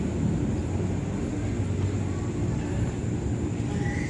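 A train running through the station, a steady low rumble.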